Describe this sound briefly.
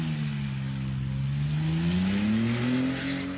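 A Holden Commodore sedan's engine is held at steady high revs during a smoky tyre-spinning burnout.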